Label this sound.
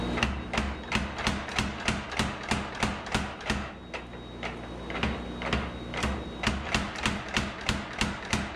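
power hammer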